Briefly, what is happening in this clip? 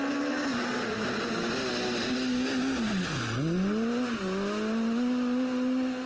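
Peugeot 207 rally car's engine pulling at high revs as it approaches and passes.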